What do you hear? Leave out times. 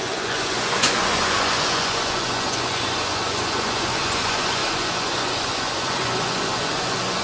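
Steady hum and hiss of street ambience.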